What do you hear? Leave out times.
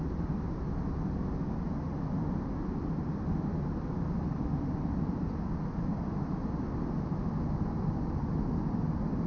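Steady road noise of a car driving along a highway: a low tyre and engine rumble with wind, even throughout.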